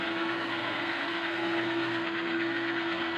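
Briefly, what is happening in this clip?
Countertop blender motor running steadily at one speed, grinding onion, garlic, ginger, shallots and lemongrass with water into a wet spice paste.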